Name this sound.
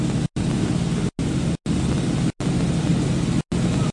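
truck engine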